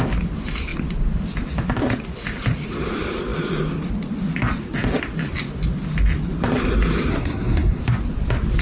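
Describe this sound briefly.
Knitting needles clicking faintly and irregularly as stitches are purled, with soft rustling of wool yarn between the clicks.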